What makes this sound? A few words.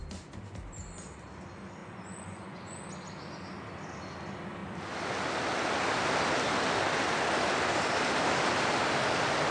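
river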